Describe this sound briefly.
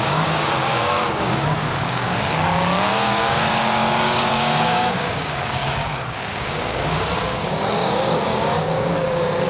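Several demolition derby cars' engines revving hard at once, their pitch rising and falling as they race.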